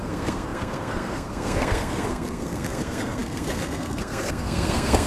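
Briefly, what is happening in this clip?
Wind buffeting the microphone, with a rushing wash of river water behind it. A plastic bag rustles now and then, and there are about half a dozen sharp knocks.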